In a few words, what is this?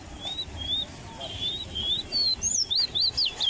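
songbird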